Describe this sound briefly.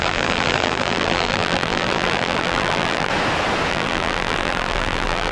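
Ocean surf.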